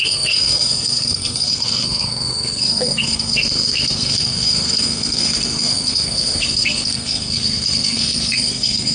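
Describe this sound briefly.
Insects chirring in a steady high-pitched drone, with scattered clicks and rustles over it.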